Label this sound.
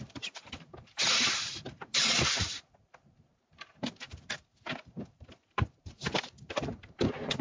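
power driver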